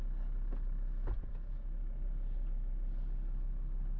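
Volkswagen LT35 van's turbo engine running, a steady low rumble heard from inside the cab, with a couple of light clicks.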